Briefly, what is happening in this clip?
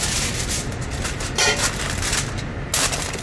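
Aluminium foil crinkling as hands press it down over a steel tray and crimp it around the rim, a faint run of irregular crackles.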